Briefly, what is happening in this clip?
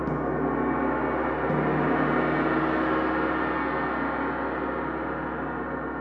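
A 90 cm (36-inch) handmade bronze wind gong struck with a soft felt mallet.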